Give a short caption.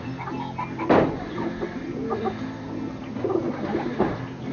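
Birds cooing, a dove or pigeon kind of call, with soft repeated coos over a steady low hum.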